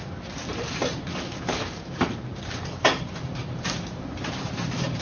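Plastic packaging crinkling and small plastic toy pieces clicking as they are handled and set down, in about five short sharp sounds; the loudest click comes about three seconds in.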